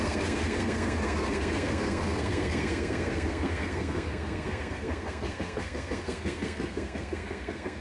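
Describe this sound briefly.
Loaded freight coal cars rolling past: a steady rumble with the clickety-clack of wheels over the rail joints.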